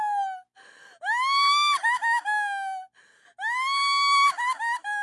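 A woman crying hard: long high-pitched wails that rise and are held, each breaking into short choppy sobs, with gasping in-breaths between them.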